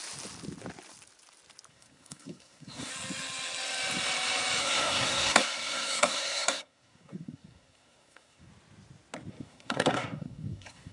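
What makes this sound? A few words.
drill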